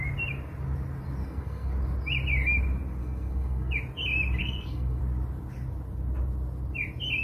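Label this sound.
bird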